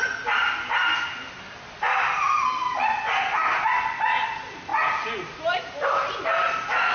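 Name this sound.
dog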